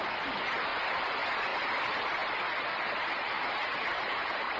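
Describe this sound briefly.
Live studio audience applauding the stars' curtain call: dense, steady clapping at an even level, on an old radio broadcast recording.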